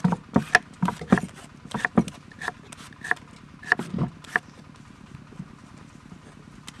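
A julienne peeler scraping across the flesh of a green mango, cutting off thin strips in quick strokes about two or three a second, which stop about four and a half seconds in.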